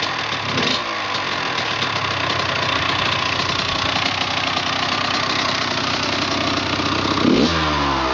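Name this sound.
dirt bike engine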